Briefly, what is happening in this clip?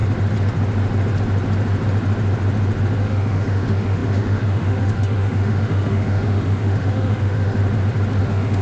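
Washing machine running, heard from a GoPro inside the drum: a steady, loud low hum and rumble that does not let up.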